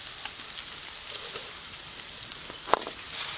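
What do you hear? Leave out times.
Julienned ginger and red chillies sizzling in an oiled wok, with short taps and scrapes from a wooden spatula stirring them.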